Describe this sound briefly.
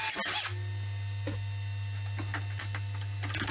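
Cordless drill drilling into a steel bench-vise jaw.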